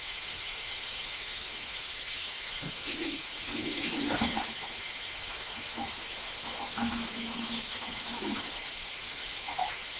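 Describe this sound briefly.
A tap running steadily into a bathroom sink, the stream splashing over a small puppy as it is washed.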